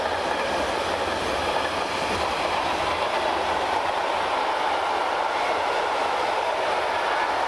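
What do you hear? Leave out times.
An OSE class 120 'Hellas Sprinter' electric locomotive sounds its horn.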